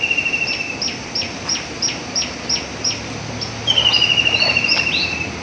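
Songbird singing: a rapid, pulsing high trill that sinks slowly in pitch, then a run of short high notes, each sliding downward, about three a second, and a second falling trill about three and a half seconds in.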